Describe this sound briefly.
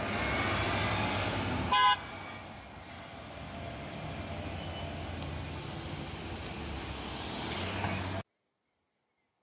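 City bus and street traffic running, with engine noise and gliding whines as the bus pulls away.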